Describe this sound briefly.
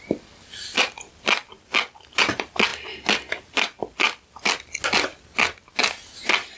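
Close-miked mouth chewing a mouthful of small fish roe.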